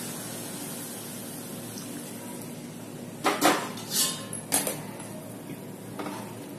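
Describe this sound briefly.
Hiss of water just added to a hot pan of curry, fading away.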